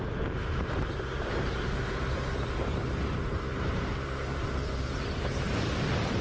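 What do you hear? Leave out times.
Wind buffeting the microphone on a Yamaha Aerox 155 VVA scooter ridden at speed.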